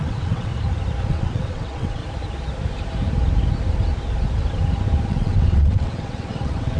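Kubota M6040SU tractor's diesel engine running steadily while pulling a loaded trailer, under gusty wind rumbling on the microphone.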